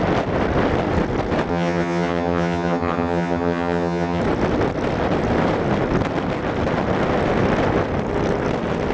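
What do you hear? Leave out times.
Wind buffeting the microphone of a camera mounted on a cruiser motorcycle at highway speed, over the steady running of the bike's engine.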